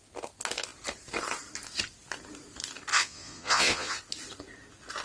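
Clear cellophane bag crinkling faintly as it is handled, in short irregular crackles.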